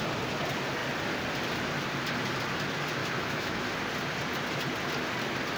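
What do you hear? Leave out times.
Rain falling steadily, an even hiss of drops striking the ground and surfaces.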